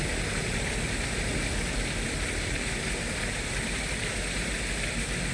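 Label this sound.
boat engine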